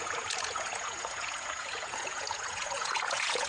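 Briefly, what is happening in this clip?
Shallow stream water trickling steadily over rocks.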